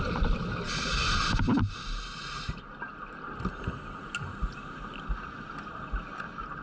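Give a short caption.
Underwater sound picked up by a diver's camera.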